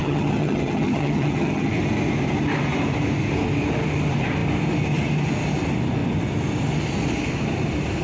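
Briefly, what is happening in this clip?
Steady industrial machinery noise from an overhead slab-handling crane and mill plant, a continuous low hum over a broad rumble.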